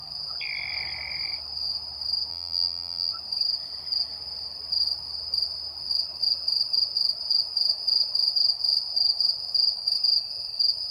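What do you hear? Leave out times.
Crickets chirping in a faint, steady high-pitched trill.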